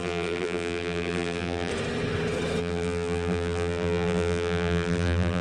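Radio-controlled scale construction models running: a steady engine-like hum with a held tone over it, the low rumble building from about one and a half seconds in and strongest near the end.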